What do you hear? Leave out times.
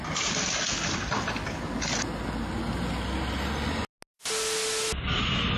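Steady road and engine noise from inside a moving car.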